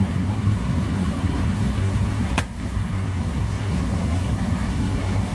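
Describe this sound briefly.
A field of 410 sprint cars' methanol V8 engines running together at low speed, a steady low-pitched mass of engine sound.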